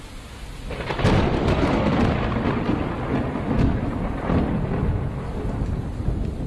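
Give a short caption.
Thunderstorm: steady rain.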